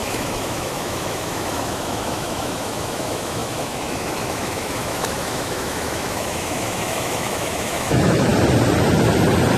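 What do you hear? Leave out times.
Steady rushing of a small mountain stream's flowing water.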